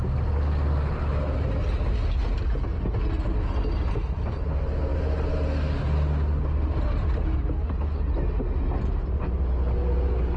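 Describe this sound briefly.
Passenger cars of a steam-hauled train rolling past close by: a steady, loud rumble of steel wheels on the rails.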